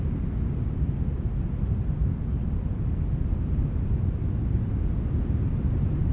Taitung City, Taiwan - At the beach
At the beach, Sound of the waves, Zoom H6 M/S, Rode NT4